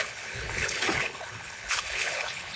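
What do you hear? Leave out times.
Handling noises of a landed rohu being held down on sandy ground while the hook is worked out of its mouth.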